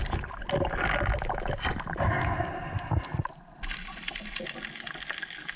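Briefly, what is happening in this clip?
Underwater sound on a coral reef, heard through a camera housing.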